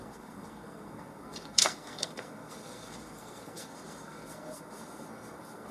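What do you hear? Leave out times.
Oil-paint brush rubbing on a canvas panel.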